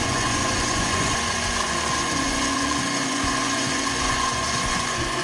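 Small benchtop metal lathe running steadily while a tangential tool bit takes a turning cut on a steel shaft: a steady high motor whine, with a lower hum joining about halfway through.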